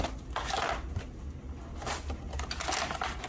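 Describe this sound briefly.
Cardboard toy box being opened and its clear plastic blister tray handled and lifted out: irregular clicks, taps and crinkles of plastic and cardboard.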